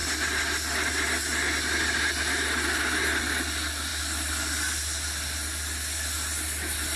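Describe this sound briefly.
Oxygen thermal lance burning into a steel shaft.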